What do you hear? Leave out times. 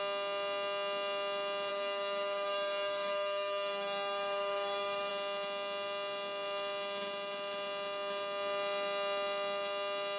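Welding arc on the aluminium snout of a transmission case.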